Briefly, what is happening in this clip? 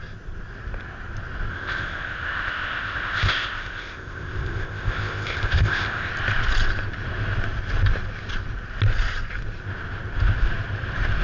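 Wind buffeting a GoPro's microphone while skiing downhill at speed, a heavy, fluttering low rumble, over a steady hiss of skis scraping across packed snow.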